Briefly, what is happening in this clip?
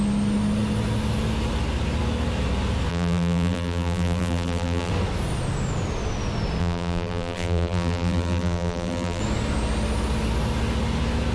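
MAN race truck's diesel engine running hard at speed, heard loud from inside the cab. A high whine falls and climbs again several times over the engine noise, with brief dips in the sound a few times.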